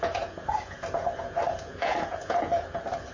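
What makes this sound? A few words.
porridge pot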